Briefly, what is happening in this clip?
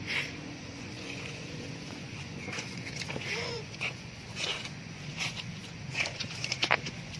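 Outdoor ambience.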